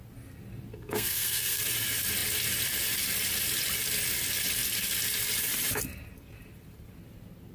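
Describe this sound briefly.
Art of Shaving straight razor scraping through lathered stubble in a series of short strokes.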